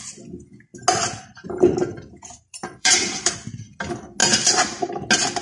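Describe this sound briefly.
A metal spoon clanking and scraping against a stainless steel pot while goat meat and vegetables are stirred and mixed in it. The strokes are repeated and irregular, each with a short metallic ring.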